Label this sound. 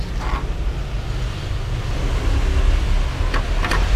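kitten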